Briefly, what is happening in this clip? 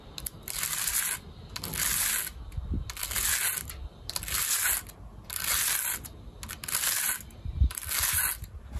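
A thin aluminium dog tag rubbed back and forth by hand on sandpaper, giving a gritty hiss.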